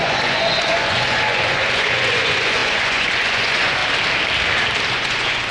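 Congregation applauding, faint and distant: an even patter of many hands clapping that slowly dies away.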